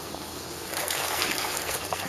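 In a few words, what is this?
water splashing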